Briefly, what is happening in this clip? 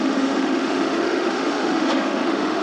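Hydraulic excavators working, the nearer a Kobelco SK200 digging and swinging a bucket of wet mud: a steady diesel engine and hydraulic drone.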